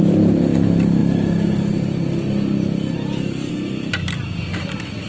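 A motor vehicle engine running, its sound fading steadily as it moves away. A couple of sharp clicks about four seconds in.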